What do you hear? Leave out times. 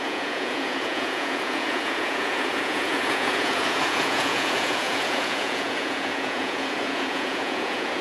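Long freight train of open coal wagons behind a Škoda 182 electric locomotive rolling past.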